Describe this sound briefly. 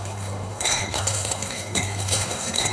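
Dry rectangular butter biscuits being snapped and crumbled by hand into a glass bowl: light, irregular crackles and clinks as pieces fall onto the glass.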